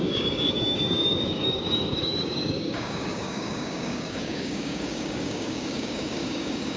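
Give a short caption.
Three small jet engines on a go-kart starting up: a few clicks.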